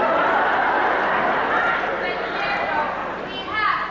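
Crowd noise from a theatre audience. It swells suddenly at the start and slowly fades, with a voice rising out of it near the end.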